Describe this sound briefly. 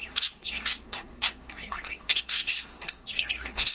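Pet budgerigars chattering: a continuous run of short chirps and warbles.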